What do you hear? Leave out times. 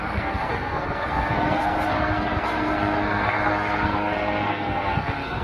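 Propeller-driven piston engines of a display gyroplane and a biplane flying past together.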